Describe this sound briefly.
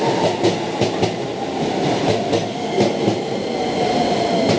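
Keisei electric commuter train pulling in and braking: its motors whine, falling in pitch as it slows, and the wheels click over the rail joints.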